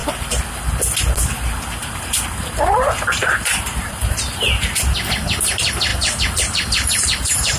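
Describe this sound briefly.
Hens clucking while they scratch and peck in loose dirt. There are a few short rising calls and two quick runs of rapid clucks.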